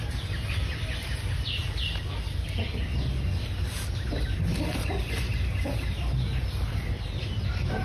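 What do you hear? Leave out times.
Chickens clucking in the background.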